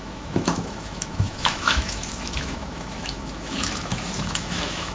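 Hands sprinkling dry spices onto an oiled raw leg of lamb and then lifting and turning the meat: faint, scattered soft clicks and handling noises, busier in the second half.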